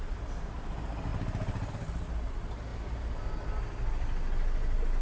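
Goods pickup truck's engine running with road noise while driving, growing louder about four seconds in.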